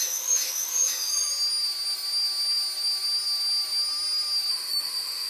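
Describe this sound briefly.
Vacuum-driven air-turbine rotary tool whining at high pitch as its carbide burr grinds a stainless steel bar. The pitch dips again and again as the burr bites under load.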